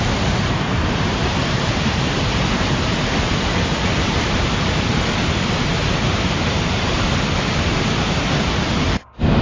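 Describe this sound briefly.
Steady rushing of a waterfall and its whitewater, an even roar with no breaks.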